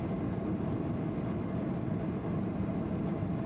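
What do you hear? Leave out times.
Boeing 737-800's CFM56 turbofan engines running at high take-off thrust, heard inside the cabin from a seat over the wing: a loud, steady jet noise with a hum of fan tones, as the airliner lines up and rolls down the runway.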